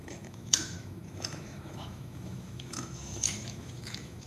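Doritos tortilla chips being bitten and chewed: a handful of sharp crunches, the loudest about three-quarters of a second in.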